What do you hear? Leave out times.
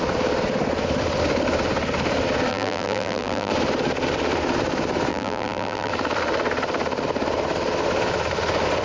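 Sikorsky HH-60G Pave Hawk helicopter flying close by, its main and tail rotors beating in a fast, steady chop over the whine of its twin turboshaft engines.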